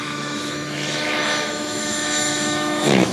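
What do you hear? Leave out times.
Radio-controlled model airplane flying, its motor's steady pitched drone rising and falling as it manoeuvres.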